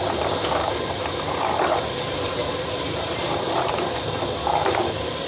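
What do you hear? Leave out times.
Meat masala bubbling and sizzling in an open pressure cooker on the flame.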